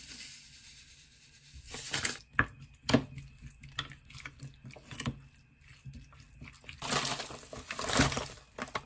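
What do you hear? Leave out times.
Wooden spoon stirring a thick corn, mayonnaise and cheese mixture in a glass mug, knocking and scraping against the glass again and again.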